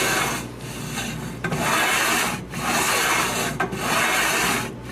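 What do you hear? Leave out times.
The metal slide of a homemade lathe rifling attachment pushed back and forth by hand along its sine bar guide.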